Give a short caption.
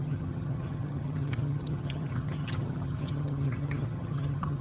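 Pug making soft, scattered wet mouth clicks and smacks while dozing, over a steady low hum.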